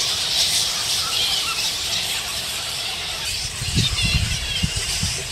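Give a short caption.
A roosting colony of giant fruit bats (flying foxes), a continual chorus of high squeals and chattering calls.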